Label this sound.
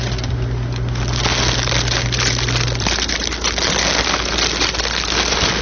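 boiling water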